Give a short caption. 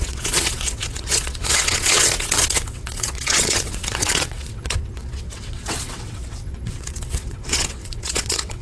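Foil trading-card pack wrappers crinkling and being torn open as the packs are opened by hand, in irregular bursts of crackle with short quieter gaps.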